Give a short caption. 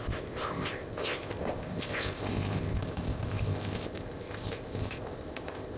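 Close-miked eating: chewing and biting meat from honey garlic ribs and rice, with many irregular wet mouth clicks and smacks.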